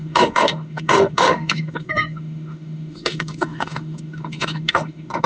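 Irregular light metal taps and clinks, about a dozen spread unevenly, as a new kingpin bushing is tapped and fitted into a truck's steering knuckle. A faint steady low hum runs behind.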